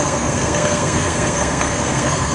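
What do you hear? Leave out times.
Gas stove burner running under a covered pot, a steady, even rumble and hiss.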